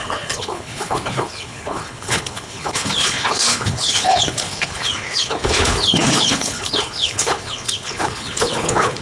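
Chickens clucking and chirping, with many short high chirps that slide down in pitch scattered throughout. A few light knocks and clicks, and a louder rustle about five and a half seconds in.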